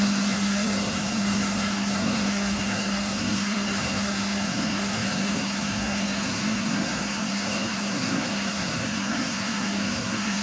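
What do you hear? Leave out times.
Siemens 6127 front-loading washing machine on its Easy Care final spin: a steady high-speed hum with a low throbbing drone underneath. The machine shakes somewhat on the spin because it no longer sits fully stable after being moved and re-levelled.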